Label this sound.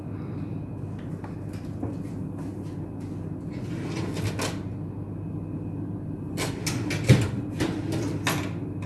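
screwdriver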